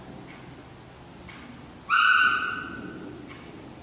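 A wall clock ticking faintly once a second. About two seconds in comes a short, high, steady-pitched tone that starts sharply and fades out over about a second.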